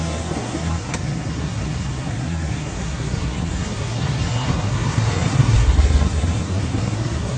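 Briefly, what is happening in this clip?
Street traffic: a steady engine rumble of passing motor vehicles that grows slowly louder.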